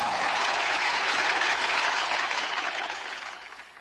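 Audience applause, steady and then fading out over the last second or so.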